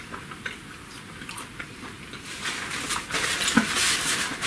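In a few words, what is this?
paper towel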